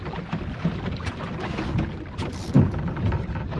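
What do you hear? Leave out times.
Water splashing and lapping against a small plywood sailing skiff's hull, with wind buffeting the microphone into a crackling rumble.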